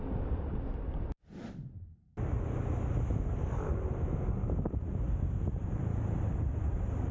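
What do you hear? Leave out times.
Continuous wind and road rumble from a motorbike riding through traffic.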